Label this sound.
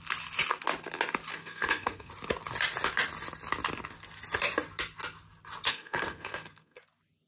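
plastic packaging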